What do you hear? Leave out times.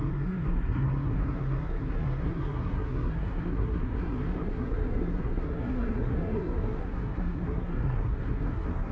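Ford Mustang GT's 5.0 V8 with a Corsa Extreme cat-back exhaust, cruising at a steady speed and heard from inside the cabin: a steady low exhaust note over road noise.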